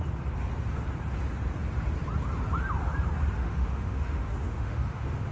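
A faint emergency-vehicle siren wailing briefly up and down in quick loops about halfway through, over a steady low rumble.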